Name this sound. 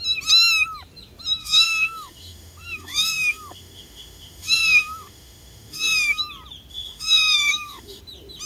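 kitten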